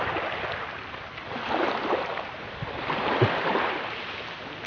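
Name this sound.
waves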